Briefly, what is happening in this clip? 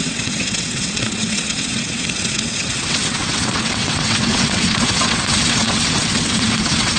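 Raw beef burger patty sizzling on a flat stone slab heated over a wood fire. The sizzle starts as the patty is laid on the hot stone and grows louder as it cooks, with the fire crackling beneath.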